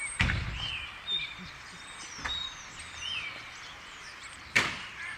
by garages on Portland
contentious site for young people on Portland.